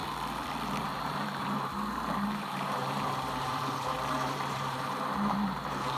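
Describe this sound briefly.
Handheld immersion (stick) blender motor running steadily while blending thick cooked condensed milk to smooth out its lumps.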